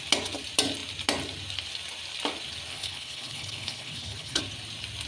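Sliced onions and cumin seeds sizzling in hot oil in a metal pot, stirred with a metal spoon. The spoon knocks and scrapes against the pot several times in the first second or so, and once or twice more later, over a steady sizzle.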